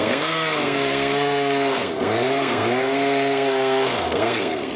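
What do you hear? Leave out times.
Two-stroke chainsaw running at full throttle, bucking a birch log into firewood lengths. The engine note holds steady through long cuts and dips and climbs again several times, as the throttle eases between cuts.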